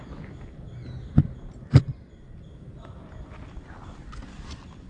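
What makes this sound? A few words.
birds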